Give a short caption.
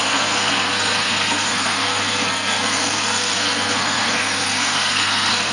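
Vacuum cleaner running steadily as its nozzle is drawn over a cat's coat, sucking up shed fur; a steady whooshing hiss with a faint hum.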